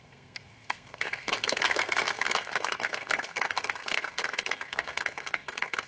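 A small seated audience applauding. The clapping starts about half a second in, quickly becomes dense and thins out near the end.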